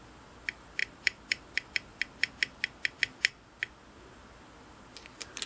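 A rapid, even run of light, sharp ticks, about four a second, for roughly three seconds, then one more tick and a few fainter clicks near the end.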